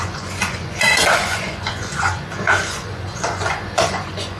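Steel spoon stirring thick gram-flour batter in a stainless steel bowl: irregular clinks and scrapes of the spoon against the bowl, with one louder ringing clink about half a second in.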